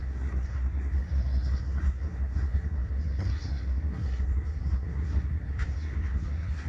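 Small birds chirping faintly over a steady low rumble, with a few soft clicks.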